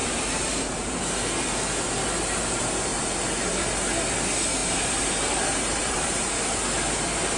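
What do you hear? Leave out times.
Steady gas hiss of a CNC cutting machine's torch cutting steel plate, with workshop noise underneath.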